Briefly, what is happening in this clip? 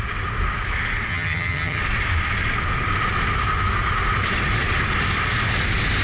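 Wind rushing over the microphone together with skis hissing and scraping on hard-packed groomed snow during a downhill run.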